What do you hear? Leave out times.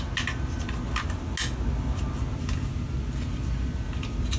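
Scattered light clicks and taps of small plastic parts being handled as a hex nut is screwed down onto a potentiometer in a plastic control-panel box.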